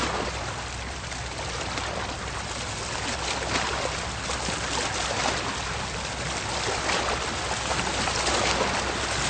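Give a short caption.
Ocean surf: waves breaking and washing up the beach.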